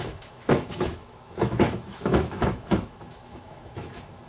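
Acrylic display case cover knocking and clicking against its acrylic base as it is shifted by hand to line up with the base's slots: a string of light, irregular knocks.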